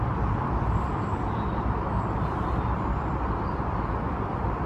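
Steady outdoor background rumble and hiss, even in level throughout, with a few faint high chirps between one and three seconds in.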